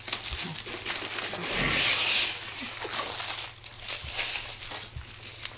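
Crisp iceberg lettuce being bitten into and chewed, with leaves crackling and tearing in a run of short crunches; the loudest, longest crunch comes about one and a half seconds in.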